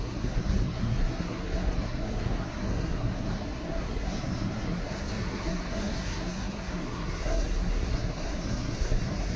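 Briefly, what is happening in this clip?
Wind rushing over a bike-mounted action camera's microphone while cycling, a deep, uneven rumble, mixed with the hiss of tyres and passing traffic on a wet city street.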